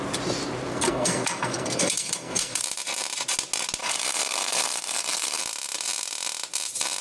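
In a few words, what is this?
welder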